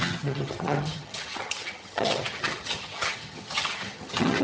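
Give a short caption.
Bible pages being leafed through, with dry rustling and small handling knocks, while the passage is looked up.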